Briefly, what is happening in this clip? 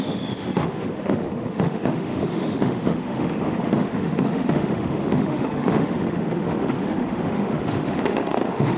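Fireworks display: a dense, continuous run of bangs and crackling.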